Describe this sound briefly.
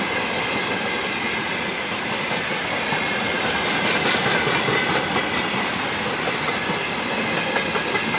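Long freight train of mixed wagons rolling past on the rails.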